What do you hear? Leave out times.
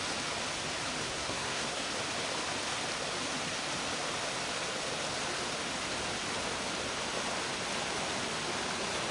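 Small waterfall pouring and splashing down stepped rock ledges: a steady, even rushing hiss that never lets up.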